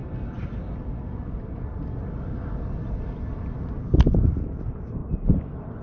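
Outdoor wind rumble on the microphone over shallow water, with a single sharp knock about three and a half seconds in and a duller thump near the end.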